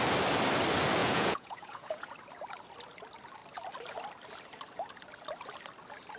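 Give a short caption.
Whitewater rapid rushing steadily over boulders.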